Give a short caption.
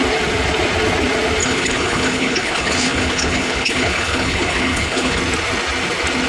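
Mini lathe running with a steady motor and gear hum while a drill bit in the tailstock chuck drills into the spinning workpiece.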